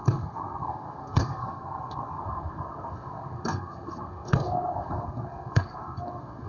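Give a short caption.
A basketball hitting hard surfaces, bouncing on pavement and off the hoop: four sharp thumps.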